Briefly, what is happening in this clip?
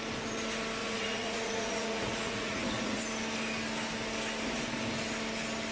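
Automatic horizontal hydraulic carton baler running: a steady machine hum with several held tones over a constant rushing noise.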